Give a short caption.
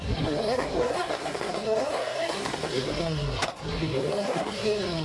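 A performance car engine revved hard over and over.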